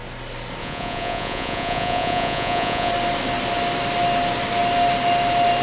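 Steady industrial noise of a steel plant: an even hiss, growing louder over the first couple of seconds, with a steady whine coming in about a second in.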